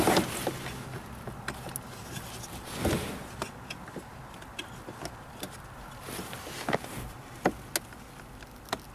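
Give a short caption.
Hands working at the plastic heater blower housing and its bracket under a Seat Ibiza 6J dashboard: scattered sharp plastic clicks and knocks.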